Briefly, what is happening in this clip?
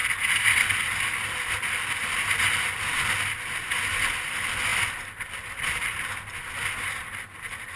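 Wind rushing over the microphone of a camera on a moving bicycle, with tyre and road rumble underneath, swelling and easing with speed.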